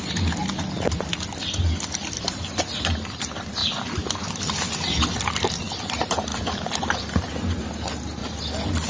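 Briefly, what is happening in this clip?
Doberman pinscher eating a soft rice-and-meat mash from a stainless steel bowl.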